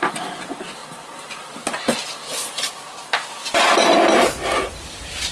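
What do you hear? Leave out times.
Plastic dough scraper cutting through soft taro dough and knocking on a worktop in several short, sharp taps.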